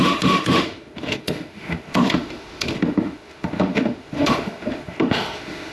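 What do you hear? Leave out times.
Hammer striking a loose conduit locknut to drive it tight on an electrical box: sharp metallic taps with a short ring.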